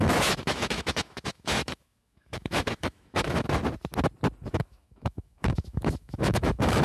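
Phone microphone handling noise: loud, irregular scraping and rustling as the phone is moved about and rubbed against clothing, with a brief pause about one and a half seconds in.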